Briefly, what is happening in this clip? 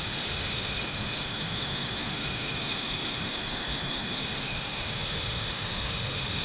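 Crickets chirping in a steady high chorus.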